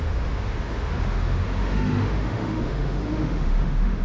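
Ocean surf and wind at the shore making a steady, deep rumbling wash.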